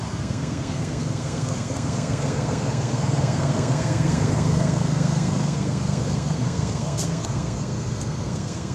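Steady low rumble of motor traffic, swelling slightly midway, with a few faint ticks near the end.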